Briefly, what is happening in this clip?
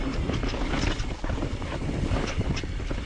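Mountain bike riding fast down a rough dirt trail: tyres rumbling over the ground and the bike rattling and clattering over the bumps, with wind rushing on the microphone.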